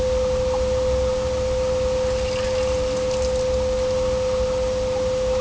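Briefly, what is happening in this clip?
A steady single-pitched tone, unchanging, over a low rumble.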